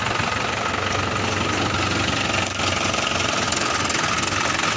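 Farm tractor's diesel engine running steadily at idle.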